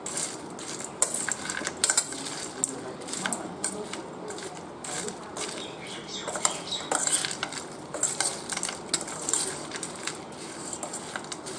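A spoon stirring and scraping in a stainless steel bowl of crisp fried okra, with irregular clinks of metal on metal throughout.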